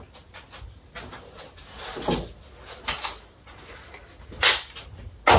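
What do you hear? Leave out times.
Irregular knocks, clinks and scrapes of hand tools and engine parts being handled during work on a car engine.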